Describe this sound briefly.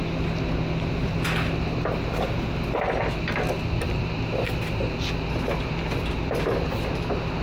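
Scattered metal clanks and wooden knocks from handling a motorcycle strapped down on a wooden trailer deck.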